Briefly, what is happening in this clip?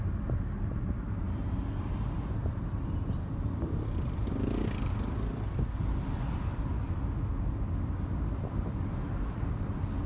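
Moving car heard from inside the cabin: a steady low rumble of engine and tyre noise.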